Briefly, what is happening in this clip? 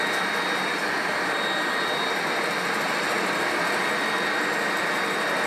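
Electric motor running steadily at full speed with a constant high-pitched whine over a loud rushing noise, like a vacuum cleaner motor.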